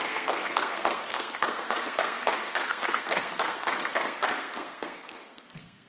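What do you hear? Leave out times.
Spectators clapping.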